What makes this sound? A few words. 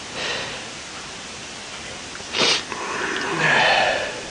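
breath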